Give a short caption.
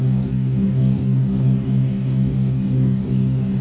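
Twin piston engines and propellers of a Cessna 310R running steadily in cruise flight, heard inside the cabin as a loud, even drone with a fast, regular throb.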